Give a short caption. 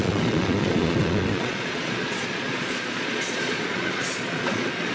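Freight train of open gondola wagons rolling past, wheels clacking over the rail joints with a steady rumble.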